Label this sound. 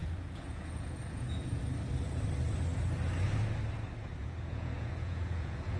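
truck engine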